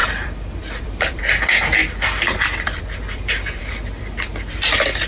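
Small cardboard packaging being handled and opened by hand: light scraping and rustling with a few sharp clicks and taps as a miniature perfume spray is worked out of its little box.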